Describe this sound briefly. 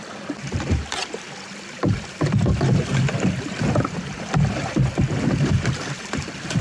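Kayak being paddled and pushed over a beaver dam.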